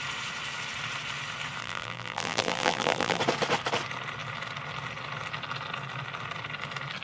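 Vegetables and leaves rustling and crinkling as a hand handles them in a small electric pot, loudest for about a second and a half starting about two and a half seconds in, over a steady background hiss. Near the end, soy milk is poured from a carton onto the vegetables.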